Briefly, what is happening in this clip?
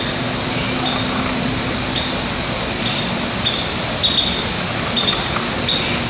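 Outdoor ambience.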